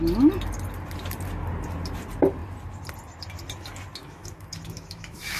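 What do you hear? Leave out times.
Raw turkey breast strips dropped into hot olive oil in a wok and frying.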